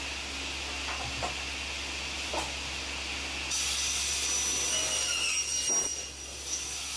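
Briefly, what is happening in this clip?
Ginifon aluminium-profile cutting saw with its motor running and blade spinning, a steady high whine.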